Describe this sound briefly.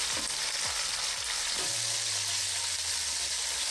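Chicken pieces sizzling steadily as they fry in hot oil in a stainless steel pot, with occasional clicks of a spatula and tongs turning them against the pot.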